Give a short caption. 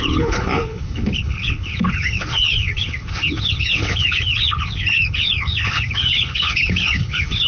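A brood of young chicks peeping continuously: many short, high, rising-and-falling peeps overlapping.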